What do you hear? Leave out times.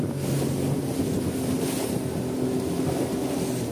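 Two-stroke Yamaha outboard motor running steadily with the boat under way, with wind buffeting the microphone and water rushing past the hull.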